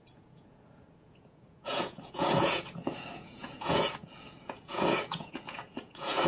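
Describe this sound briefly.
Instant ramen noodles being slurped from chopsticks.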